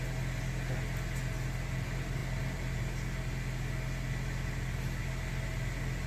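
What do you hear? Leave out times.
Steady low mechanical hum from a running motor.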